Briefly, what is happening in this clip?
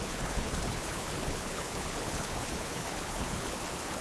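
Steady heavy rain hissing, with thunder.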